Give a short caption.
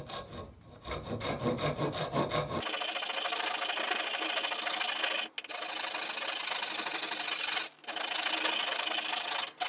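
A rasp filing a block of wood clamped in a vise.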